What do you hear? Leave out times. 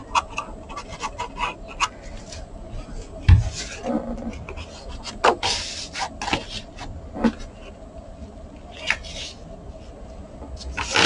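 Kraft cardstock being handled and pressed down by hand on a cutting mat: scattered light taps and paper rustles with a few sharper knocks.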